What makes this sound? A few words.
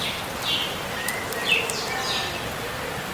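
birds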